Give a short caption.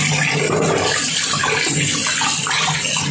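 Kitchen tap running into a plastic basin of raw chicken feet in a steel sink, with irregular splashing and sloshing as hands rub and rinse the feet.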